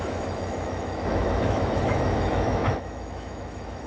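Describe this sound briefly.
A 208-ton freight train pulled by a diesel locomotive gets under way and rolls along the track.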